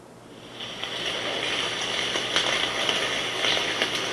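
Recorded rain ambience played through the SKT NUGU Candle smart speaker's ASMR function, fading in about a second in to a steady hiss of rainfall with a few sharper drip ticks. The hiss is one that he likens to frying at a snack bar.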